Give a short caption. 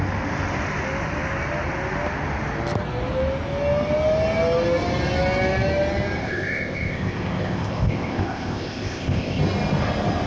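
Bombardier Flexity 2 electric tram standing at a stop with a steady hum.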